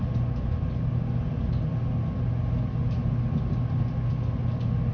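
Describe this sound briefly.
A steady low mechanical hum with a faint whine on top, unchanging throughout, with a few light taps and clicks.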